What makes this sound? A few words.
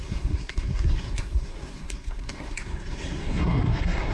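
sheep hooves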